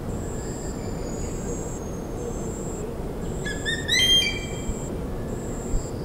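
Changeable hawk-eagle calling: a quick run of high, ringing whistled notes that climb in pitch about three and a half seconds in, and a second, louder run near the end. A high insect note pulses evenly about once a second behind it.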